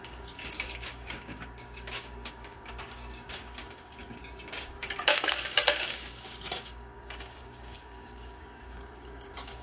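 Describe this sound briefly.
Quarters clinking and dropping in a coin pusher arcade machine, a dense run of small metallic clicks.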